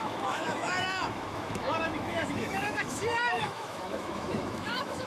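High-pitched shouted calls from players and people at the pitch side during a girls' football match, several short shouts over open-air background noise.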